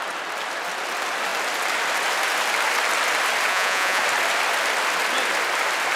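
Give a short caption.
Large audience applauding steadily, a dense even clapping without a break.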